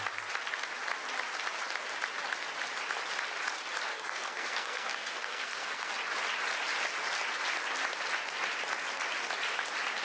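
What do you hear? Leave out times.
A large audience applauding, a dense, steady clapping that holds at the same level throughout.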